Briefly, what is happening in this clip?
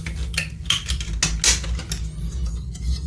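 Scissors cutting through the thin metallic shielding on the inside of a plastic laptop top case: a dozen or so sharp snips at irregular intervals, with quieter handling between them.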